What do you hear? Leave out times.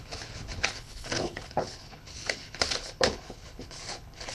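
White cardstock being bent and creased by hand along a curved fold: uneven rustling and scraping of the paper, with scattered light clicks and taps.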